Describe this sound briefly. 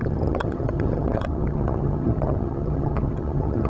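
Car driving slowly over a snow-covered road, heard from inside the cabin: a steady low rumble of engine and tyres.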